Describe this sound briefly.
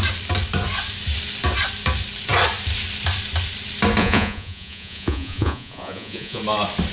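Diced bell peppers and onions sizzling in olive oil in a frying pan.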